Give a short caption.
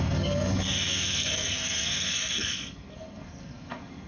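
Haas UMC-750 machining centre running with a steady hum.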